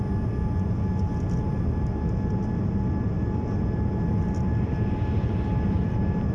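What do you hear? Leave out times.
Cabin noise inside a Boeing 787-8 on final approach: a steady low rush of airflow and engines with a thin steady whine over it. It grows a little louder.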